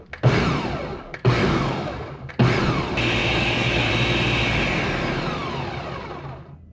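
Countertop blender pulsed in short bursts about a second apart, its motor slowing after each one. It then runs steadily for a few seconds before winding down near the end. It is chopping a warm, chunky mix of charred peppers and onion in liquid into a smooth sauce.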